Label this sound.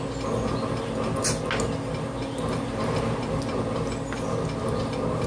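ticking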